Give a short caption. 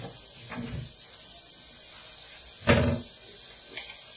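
Kitchen handling knocks: a few soft knocks.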